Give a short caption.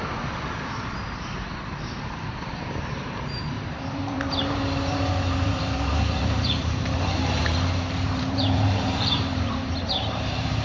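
Vehicle noise: a broad rushing sound like traffic going by.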